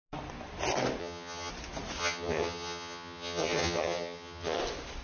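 A knife slitting packing tape and cardboard on a shipping box, about half a dozen short sharp strokes over a light steady hiss.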